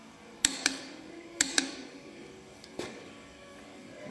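Torque wrench clicking as a cylinder head bolt is tightened to 75 pounds of torque: two pairs of sharp clicks about a second apart, then a single click about three seconds in.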